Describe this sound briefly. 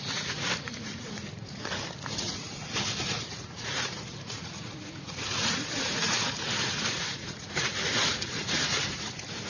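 Thin plastic bag filled with beaten egg crinkling and rustling in irregular crackles as it is handled, twisted and knotted shut.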